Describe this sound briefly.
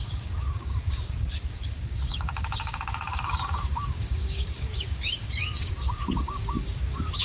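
Small birds chirping and calling throughout over a low steady rumble.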